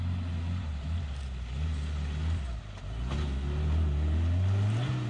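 Engine of a small off-road 4x4 revving up and down as it crawls through mud ruts. The pitch drops about three seconds in, then rises and gets louder towards the end.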